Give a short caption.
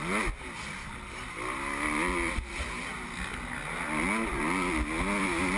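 Motocross bike engine heard from an onboard camera, revving hard and easing off over and over as the rider works the throttle and gears around the dirt track, its pitch swooping up and down. A few brief sharp cutouts break the sound.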